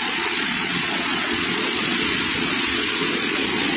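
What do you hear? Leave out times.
Waterfall pouring over rock.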